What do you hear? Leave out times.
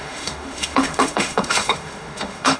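Metal spoon stirring thickening clear glue slime in a glass bowl, with a series of scrapes and clinks against the glass.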